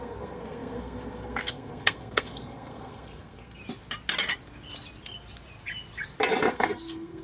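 A metal ladle clinking and scraping against a steel wok full of pig feet: three sharp clinks about one and a half seconds in, then a short clatter, and a louder, longer clatter near the end.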